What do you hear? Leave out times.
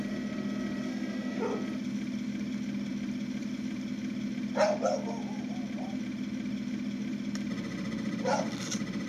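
Radio-controlled King Tiger tank model driving, with a steady low mechanical drone.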